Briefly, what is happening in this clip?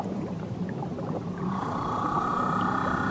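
Underwater ambience of dense crackling over a low steady hum.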